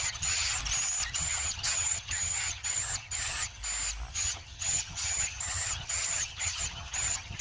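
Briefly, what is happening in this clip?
Recorded roosting calls (suara inap) of a swiftlet colony, a lure call played to draw swiftlets in to roost.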